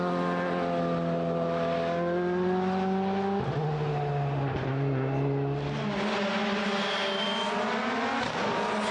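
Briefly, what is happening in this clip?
Rally cars at full throttle on a tarmac stage, one after another, their engines revving up and dropping back with each gear change.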